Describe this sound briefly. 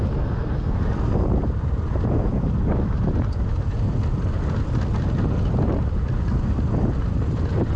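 Electric mountain bike descending a rough dirt trail: steady tyre rumble on the dirt with wind buffeting the bike-mounted camera's microphone, and scattered knocks and rattles as the bike hits rocks and bumps.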